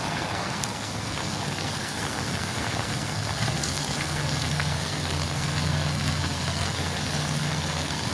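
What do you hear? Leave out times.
Breaded perch fillets deep-frying in hot oil in a 2-quart cast iron Dutch oven: a steady, even sizzle of bubbling oil.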